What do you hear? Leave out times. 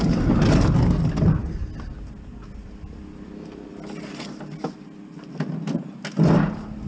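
Large metal refrigerator being tipped and shifted on pavement.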